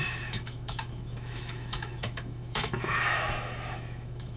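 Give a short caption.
Typing on a computer keyboard: irregular runs of key clicks.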